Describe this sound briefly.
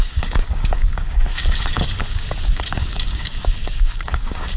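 Mountain bike rattling down a rough dirt singletrack: a constant low rumble with many irregular sharp knocks and clatters as the bike and its chain bounce over bumps.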